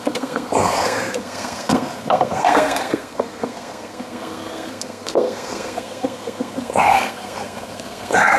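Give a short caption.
Handling noises of a 16 mm hose being fed and routed inside an aquarium cabinet: scattered rustles and a few sharp clicks and knocks, three of them standing out.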